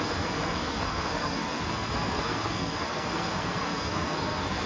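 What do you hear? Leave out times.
Steady rush of a small rocky river's flowing water, an even hiss with no breaks, with a thin steady high tone running over it.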